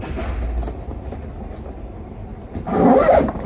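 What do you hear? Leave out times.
Zipper on a fabric duffel bag being pulled open or shut, two rasping pulls.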